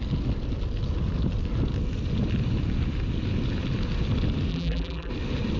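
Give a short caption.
Wind buffeting the microphone of a moving bicycle, a steady low rumble with a hiss above it.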